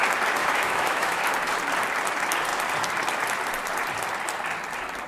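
Concert audience applauding, a dense steady patter of many hands clapping that slowly fades toward the end.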